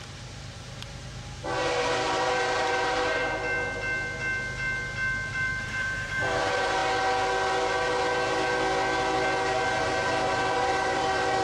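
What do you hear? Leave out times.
Air horn of a GE ES44AC diesel locomotive sounding a series of long chord blasts as it approaches a grade crossing: the standard crossing warning. Diesel rumble grows louder as it nears.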